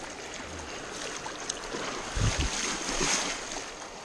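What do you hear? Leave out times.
Shallow creek riffle running over rocks.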